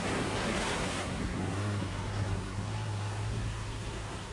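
Chevy Colorado ZR2 pickup driving through a muddy puddle: water splashing for about the first second, then the engine running steadily as the truck rolls along the dirt trail.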